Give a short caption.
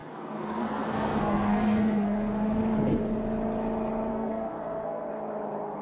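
A car driving past on a road.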